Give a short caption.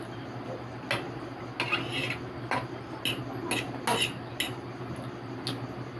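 Metal fork clinking and scraping against a plate while twirling noodles: a few light clinks.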